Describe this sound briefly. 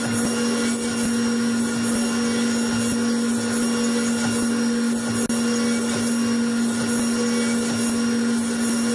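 Grizzly table saw running steadily while boards are crosscut on a sled, a constant motor hum under the whine of the spinning blade.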